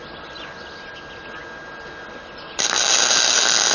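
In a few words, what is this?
welder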